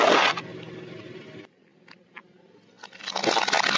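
A car tyre rolling over and crushing small plastic objects: a loud burst of crunching and cracking at the start, then after a near-silent gap a second run of sharp crackling snaps from about three seconds in.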